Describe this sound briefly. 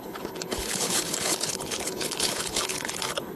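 Tissue paper and plastic bags rustling and crinkling as a cardboard craft-kit box is unpacked by hand.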